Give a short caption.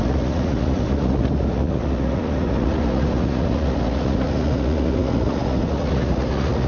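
Motorcycle engine running under way, with wind rushing over the microphone.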